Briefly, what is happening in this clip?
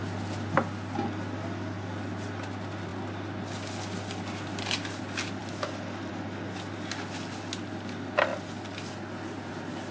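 Kitchen utensils working over a steady low hum: a knife and a metal ice cream scoop clink and tap against a steel tray and a wooden cutting board as a melon bun is cut and filled with ice cream. There are scattered sharp knocks, a few of them louder than the rest.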